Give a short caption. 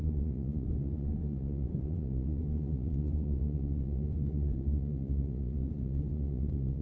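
Steady low rumble of an Airbus A320's engines and rushing air heard inside the passenger cabin, holding an even level throughout.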